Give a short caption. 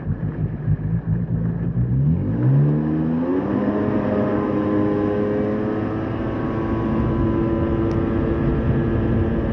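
Personal watercraft engine running at low speed.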